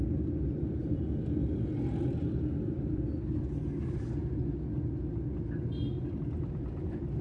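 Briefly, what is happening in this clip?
Steady low rumble of engine and road noise heard from inside a moving vehicle in street traffic, with faint short high tones from the traffic now and then.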